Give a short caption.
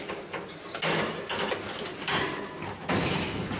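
Four sharp knocks with rustling between them.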